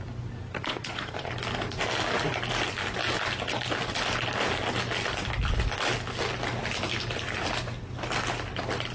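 Plastic wrapper of a pack of butter coconut cookies crinkling and crackling as it is handled and opened, a quick irregular run of sharp crackles.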